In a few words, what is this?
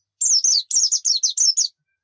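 white-eye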